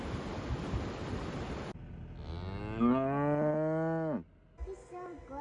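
Rushing stream water tumbling over rocks, then after a cut about one and a half seconds in, a cow moos once: a single long call of about two seconds that rises, holds and falls away.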